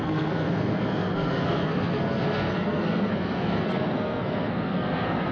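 Twin jet engines of a Boeing 777 airliner passing low overhead on approach with its landing gear down: a loud, steady rush of jet noise with a faint high whine.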